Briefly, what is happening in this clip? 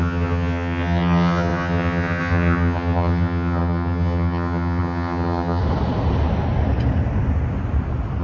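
Road traffic: several cars driving by one after another, each swelling and fading, over a low rumble.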